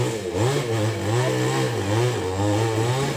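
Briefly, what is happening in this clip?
New West 588 two-stroke chainsaw cutting a coconut palm trunk, its engine revving up and down over and over.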